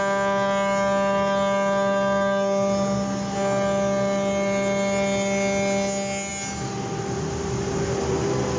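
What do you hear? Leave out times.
CNC milling machine spindle cutting a wooden block.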